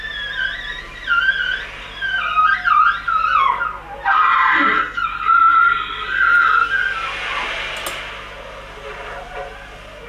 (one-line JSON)
{"title": "private concert, nov 22, 2007 - Köln, private concert, nov 22, 2007", "description": "excerpt from a private concert. playing: dirk raulf, sax - thomas heberer, tp - matthias muche, trb", "latitude": "50.94", "longitude": "6.94", "altitude": "57", "timezone": "GMT+1"}